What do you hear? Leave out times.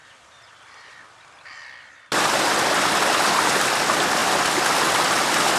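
A few short calls of Eurasian coots over quiet water.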